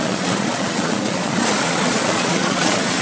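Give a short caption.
Steady rushing noise of wind and water beside a ship's hull, with a low hum underneath.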